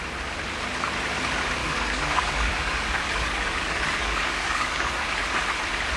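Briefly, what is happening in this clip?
Steady rush of water spilling over a small concrete weir in a narrow stream channel.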